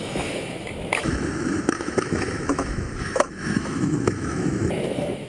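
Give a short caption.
Ice hockey skates scraping and carving across rink ice, with a few sharp clacks from sticks and puck.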